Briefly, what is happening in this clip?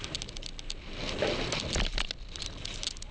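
Mountain bike rattling and clattering over a rough dirt trail, many sharp irregular clicks, with bursts of wind rumbling on the microphone.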